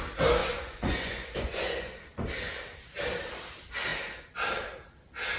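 A man breathing hard and fast, catching his breath after an all-out effort on an air bike, with about eight heavy breaths that slowly grow quieter.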